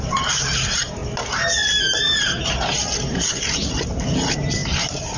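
A metal spoon stirs a dry mix of milk powder and baking powder in a plate, scraping and clinking lightly against it. A brief high wavering tone sounds about two seconds in.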